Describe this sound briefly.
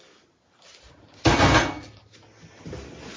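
Kitchen sponge scrubbing a drawer bottom in quick back-and-forth strokes.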